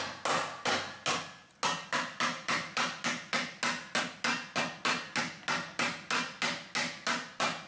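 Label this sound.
hammer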